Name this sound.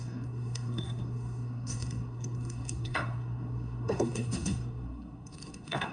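air fryer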